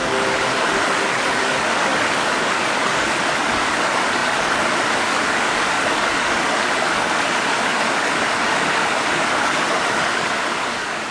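Waterfall rushing in a steady roar of falling, splashing water, fading out near the end.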